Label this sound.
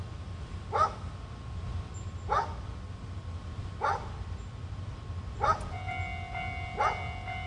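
dog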